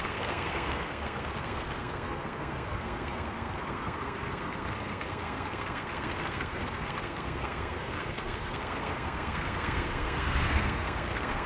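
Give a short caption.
Steady rain-like noise with faint pattering ticks: the masking track of a subliminal affirmations recording, with no words to be heard.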